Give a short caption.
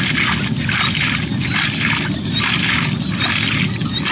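Hands sloshing and scooping through shallow muddy water: an irregular run of small splashes and trickles as the mud is groped for fish.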